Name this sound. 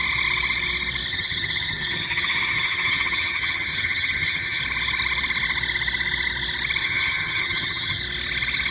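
frog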